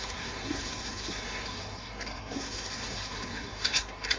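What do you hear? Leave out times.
Rustling and handling noise with a faint steady tone.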